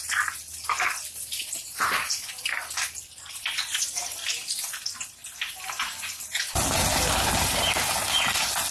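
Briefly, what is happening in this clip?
Light clicks and taps of a spoon on a steel bowl and peas shifting as turmeric and salt are added to shelled green peas.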